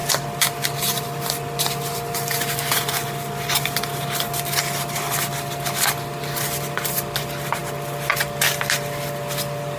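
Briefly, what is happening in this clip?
A sheet of paper being folded, creased and pressed into shape by hand, with soft rustling and scattered crisp crackles.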